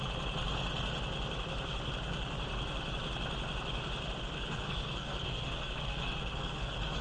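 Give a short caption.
1946 Indian's flathead V-twin engine idling steadily while its carburetor mixture is being tuned.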